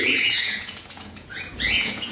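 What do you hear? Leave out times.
A flock of zebra finches calling, short nasal beeps overlapping in quick, uneven succession, with wings fluttering now and then.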